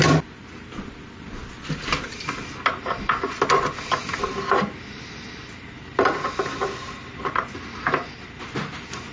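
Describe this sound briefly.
Hand-tool work on wood.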